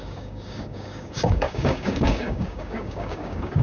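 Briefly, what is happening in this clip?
A scuffle.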